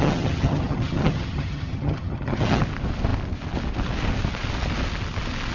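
Gale-force wind battering a Hilleberg Soulo tent, heard from inside: a loud rumbling roar that swells and eases with the gusts, with the tent fabric shaking and flapping and wind buffeting the microphone.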